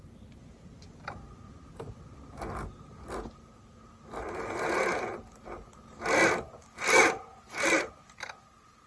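KTM Freeride electric dirt bike's motor and drivetrain whirring in short bursts as the throttle is twisted, over a faint steady high whine. There is one longer burst about four seconds in, then three sharper ones a little over half a second apart near the end.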